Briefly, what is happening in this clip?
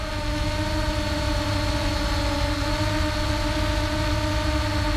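Ehang Ghost quadcopter's motors and propellers whining steadily over a low rumble.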